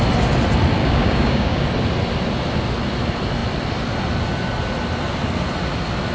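Steady low rumble of city background noise with no distinct events.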